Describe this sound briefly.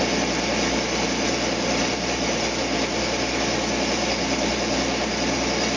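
Diesel engine of a 2006 Blaw-Knox PF-4410 asphalt paver running steadily at an even speed.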